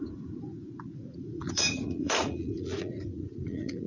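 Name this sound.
bullet mold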